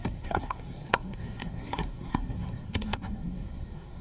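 Thin screwdriver clicking and scraping against the driver airbag's retaining clip inside the steering-wheel release hole: a scatter of small irregular ticks as the clip is pried.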